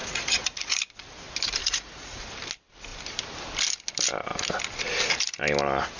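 Hard plastic parts of a Transformers Hunt for the Decepticons Voyager Optimus Prime figure clicking and clattering as its leg and knee pieces are flipped, folded and tabbed into place: a scatter of short sharp clicks with light rattling between them.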